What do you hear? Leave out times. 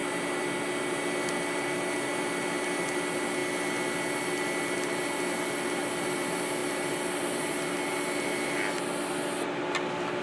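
TIG welding arc on a small steel body mount: a steady hissing buzz with a thin high whine.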